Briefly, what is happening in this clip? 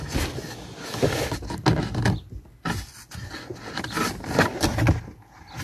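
Irregular clicks, knocks and rustles of plastic car interior trim being handled and pried around the steering column.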